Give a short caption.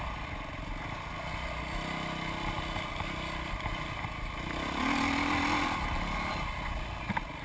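Dirt bike engine held at high revs at speed, its pitch wavering slightly, with wind noise on the microphone.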